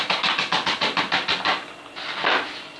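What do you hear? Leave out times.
A paper flour bag and the flour being handled on a tabletop: scattered light taps and rustles.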